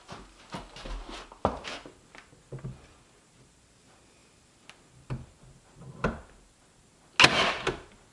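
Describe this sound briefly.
A cordless nail gun firing nails into wooden trim boards.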